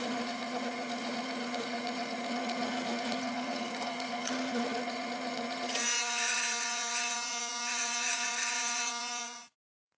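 Drill press motor running with a faint, steady hum. About five and a half seconds in its pitch changes and a scratchy hiss joins it, fitting the bit cutting into a thin rusty steel strip. The sound cuts off suddenly near the end.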